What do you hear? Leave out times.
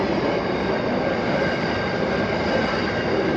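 Freight train wagons rolling past: a steady heavy rumble of steel wheels on the rails.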